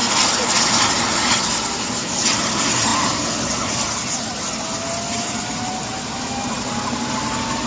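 Helicopter running on the ground with its main rotor turning: a loud, steady mix of turbine noise and rotor wash. About halfway through, a thin whine starts and slowly rises in pitch as the engine speeds up.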